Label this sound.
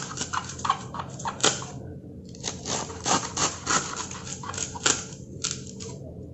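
knife cutting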